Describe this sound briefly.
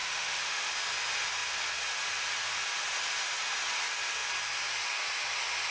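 Corded electric drill running steadily at speed, powered from the 800 W inverter's output. The inverter is carrying the load without tripping into protection now that its damaged NPN/PNP driver transistor pair has been replaced.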